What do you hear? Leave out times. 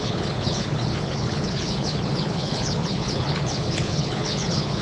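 Outdoor garden ambience of many small birds chirping over a steady low hum.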